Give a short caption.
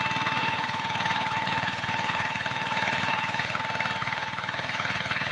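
Two-wheel walking tractor's single-cylinder diesel engine running steadily under load, pulling a mud-leveling board through a flooded paddy on cage wheels.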